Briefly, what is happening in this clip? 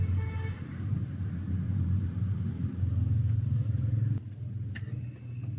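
Low rumble of motor vehicles that rises and falls.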